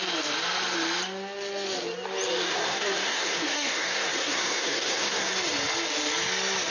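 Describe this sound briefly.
Corded electric grass trimmer running as it cuts long grass. Its motor pitch rises and falls over and over as the load changes, and a high whine climbs and holds each time it runs freer.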